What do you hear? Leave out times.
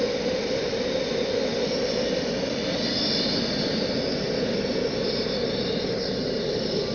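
Homemade propane forge's single gas burner firing: a steady, loud rush of burning propane inside the firebrick chamber.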